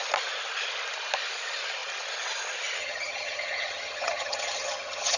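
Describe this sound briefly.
Thin plastic food bags rustling and crinkling while a boiled egg is handled and peeled, over a steady hiss.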